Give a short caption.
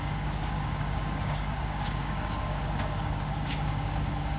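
Tractor engine of a bed-forming and plastic-mulch-laying machine running steadily, a low even hum with a few light clicks.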